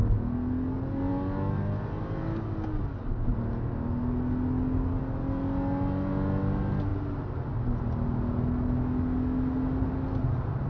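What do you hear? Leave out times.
Porsche 911 (997) Carrera 4's flat-six engine heard from inside the cabin, pulling up through the gears of its manual gearbox.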